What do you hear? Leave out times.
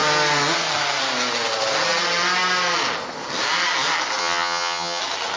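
Several two-stroke chainsaws cutting through logs at full throttle, their pitch sagging and recovering under load.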